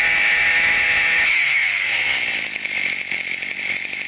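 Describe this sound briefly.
Maruyama MBS2630T brush cutter's small 26 cc two-stroke engine idling.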